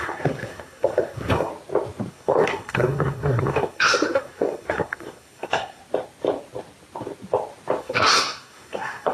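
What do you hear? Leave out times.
Handling noise as a phone camera is picked up and moved around: irregular rustles and knocks, with a few short breathy bursts.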